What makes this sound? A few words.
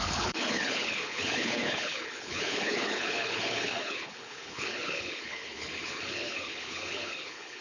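wheel loader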